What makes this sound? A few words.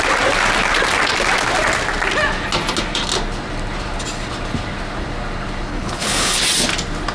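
grater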